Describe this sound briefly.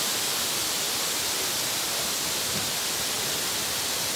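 Steady rush of a mountain waterfall and its rocky stream, a constant hiss of falling water.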